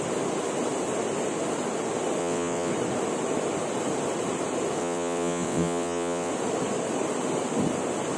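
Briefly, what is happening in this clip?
Waterfall pouring steadily into a rock plunge pool, a constant rushing of water.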